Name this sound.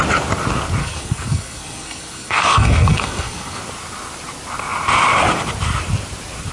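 hand saw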